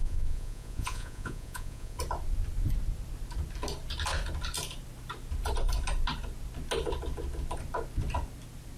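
Computer keyboard keys clicking faintly in short, irregular runs of typing, over a low steady hum.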